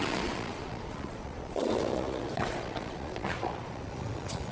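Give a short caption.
Tennis ball struck back and forth in a baseline rally on a hard court.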